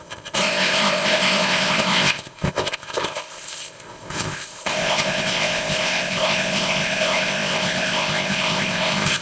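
Powered ice auger drilling a hole through river ice: the motor runs steadily under load for about two seconds, stops, then runs again for about four and a half seconds. Short knocks and scrapes fall in the gap between the two runs.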